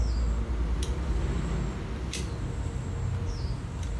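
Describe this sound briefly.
Fresh leafy branches being handled and stripped of their leaves.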